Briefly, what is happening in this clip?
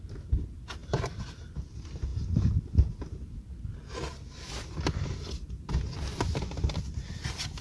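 Scattered clicks, knocks and scrapes of a car seat being shifted and worked into place over its mounting holes, with a low rumble of wind on the microphone.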